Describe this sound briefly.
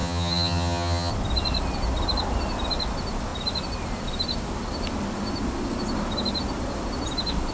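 Outdoor ambience in the woods.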